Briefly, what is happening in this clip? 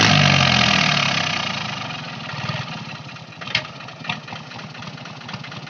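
Diesel tractor engines running hard at high revs under heavy load, straining to free a tractor bogged in mud.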